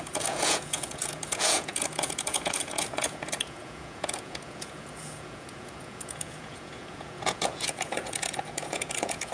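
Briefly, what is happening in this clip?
Small hand screwdriver driving small screws into the metal cover plate of a BrightSign HD224 media player. It makes several bursts of rapid clicking, with short pauses between the screws.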